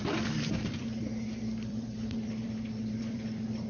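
A few sharp clicks and knocks, as of small metal parts being handled, over a steady low hum; the crispest one comes about two seconds in.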